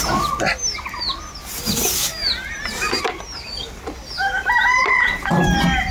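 Poultry and small birds calling: many short high chirps repeat throughout, with chicken clucks among them and a longer held call, like a rooster's crow, about four and a half seconds in.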